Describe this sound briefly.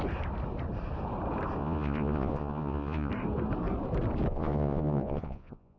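Shorebreak wave breaking over a GoPro-carrying bodyboarder: loud rushing, churning whitewater with wind buffeting the camera microphone.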